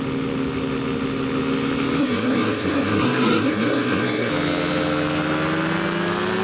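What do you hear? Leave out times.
Gyrocopter engine and propeller running steadily.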